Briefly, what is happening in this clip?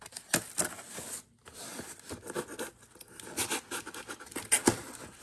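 Cardboard shipping box being cut and torn open by hand: irregular scraping, scratching and rustling of cardboard and packing material.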